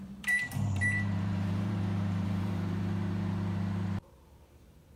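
LG convection microwave oven being started: two short keypad beeps, then the oven runs with a steady low hum that cuts off suddenly near the end.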